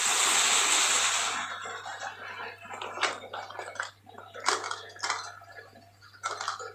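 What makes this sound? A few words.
budgerigar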